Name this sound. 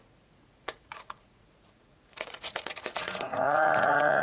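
budgerigar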